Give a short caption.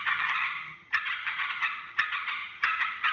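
Yellow-vented bulbul calling noisily.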